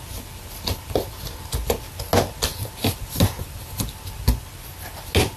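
Plastic pleat-spacer fins of an Aprilaire 201 furnace filter being snapped by hand into the clips on the filter frame: a string of light clicks and snaps, the two loudest about a third of a second apart near the end.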